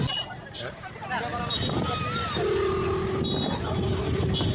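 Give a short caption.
Voices of a roadside crowd mixed with passing traffic.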